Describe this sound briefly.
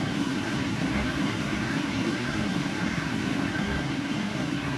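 Diesel engine of a heavy road-construction machine running steadily at working speed, a constant low rumble and hum with no pauses.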